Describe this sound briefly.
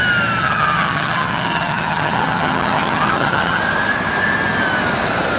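Fire engine siren sounding a wail.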